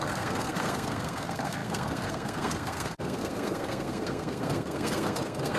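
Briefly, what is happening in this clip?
A van towing a trailer, driving steadily over a rough gravel road: engine, tyre and wind noise, with scattered small rattles and clicks.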